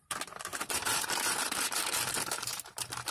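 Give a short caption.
Crinkly plastic packaging of a squishy toy being handled and pulled open.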